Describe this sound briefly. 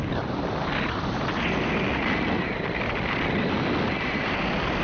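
Wind rushing and buffeting over the microphone of a camera mounted on a hang glider in flight, a steady loud noise of airflow.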